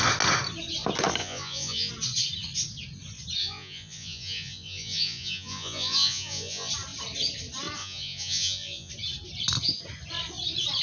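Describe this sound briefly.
Steel pin being tapped with a claw hammer into the widened hole of an air rifle's pump lever, to test its fit.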